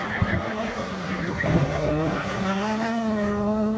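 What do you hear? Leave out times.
Fiat Cinquecento rally car's engine revving hard and dropping back over and over as the driver goes on and off the throttle and through the gears, with tyres squealing in some of the corners.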